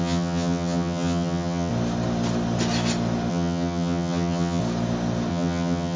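A blade slitting and scraping the packing tape on a cardboard box: short, scratchy rasps at irregular intervals, the longest about two and a half seconds in. A steady low hum runs underneath.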